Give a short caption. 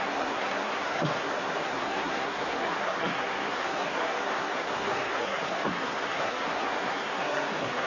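Rushing mountain stream.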